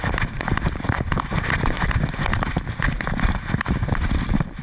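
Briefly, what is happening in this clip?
A running dog's rapid footfalls jolting a dog-mounted GoPro camera.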